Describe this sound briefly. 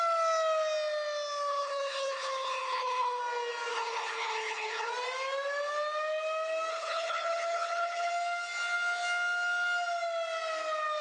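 Rotating outdoor warning siren sounding a tornado drill.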